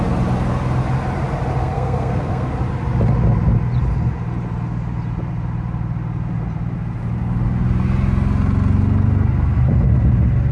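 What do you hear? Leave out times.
Twin-turbo V8 of a 2021 BMW M550i with its muffler deleted and two resonators fitted, heard from inside the cabin while driving: a steady low exhaust drone that rises and falls in revs several times as the car accelerates and shifts.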